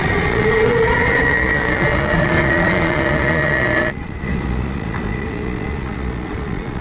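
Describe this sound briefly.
Hoist machinery of a ship-to-shore tandem container crane running: electric hoist motors and gearboxes whining, with several steady tones and one rising in pitch as the drive speeds up and grows louder.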